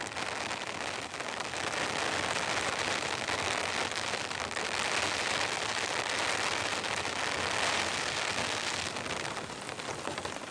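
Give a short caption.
Steady rain falling on the tarp and tent, growing heavier and easing in waves.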